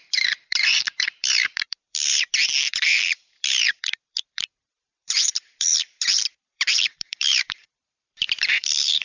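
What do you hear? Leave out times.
Swiftlet lure call track for a swiftlet house.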